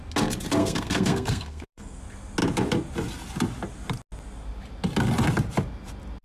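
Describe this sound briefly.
Plastic food storage containers and bags being handled and set down on refrigerator shelves.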